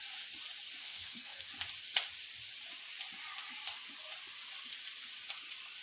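Finely chopped onions sizzling steadily in hot oil in a non-stick kadai as they are sautéed toward golden brown, stirred with a silicone spatula. A few sharp ticks stand out, the loudest a little under two seconds in.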